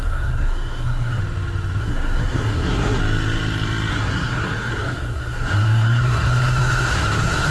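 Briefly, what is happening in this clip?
Can-Am Commander side-by-side's V-twin engine running under way, heard from the driver's seat.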